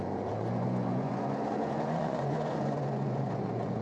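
A two-wheeler's engine running while riding, its note rising and falling a little with speed, over road and wind noise.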